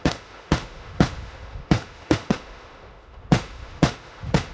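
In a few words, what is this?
fireworks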